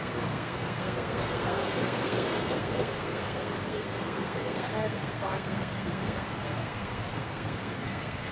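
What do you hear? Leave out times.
Street traffic and wind on the open top deck of a moving city tour bus, with passengers chattering in the background.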